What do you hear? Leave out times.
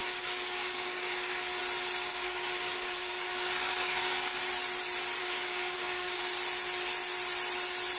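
Work Sharp belt knife sharpener running with a steady motor whine while a kitchen knife is drawn through its guide against the abrasive belt.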